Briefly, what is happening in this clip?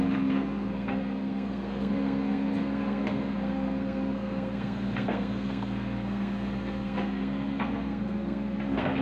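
Komatsu PC120 excavator's diesel engine running steadily, heard from inside the cab, its note swelling and easing in stretches as the hydraulics work the boom and bucket. Occasional short knocks and clunks sound over it.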